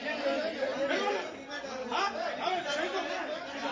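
Several men's voices talking over one another in an argument.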